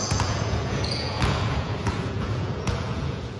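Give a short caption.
Basketball dribbled on a hardwood gym floor.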